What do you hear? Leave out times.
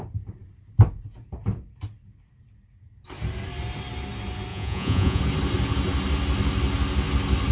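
A few short knocks.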